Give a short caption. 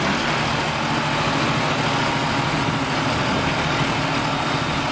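Large farm tractors' diesel engines running steadily, heard across several clips cut together, so the engine note changes abruptly at each cut.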